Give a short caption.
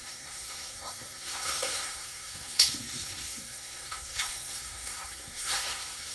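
Kitchen tap running into a sink while a loaf pan is washed by hand.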